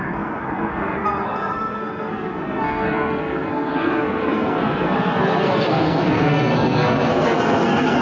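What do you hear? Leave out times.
Twin-engine jet airliner on landing approach with its gear down.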